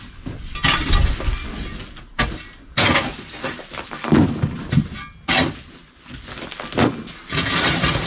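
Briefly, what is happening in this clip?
Steel shovel scraping and chopping into a packed floor of dirt and dried cow manure, and clods breaking as they are scooped and dropped.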